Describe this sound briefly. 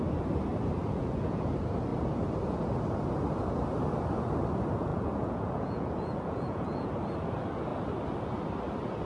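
Ocean surf washing steadily on the beach, with a few faint bird calls over it.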